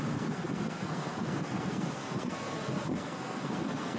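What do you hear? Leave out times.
Wind buffeting the microphone over the steady rumble of a car driving along a road.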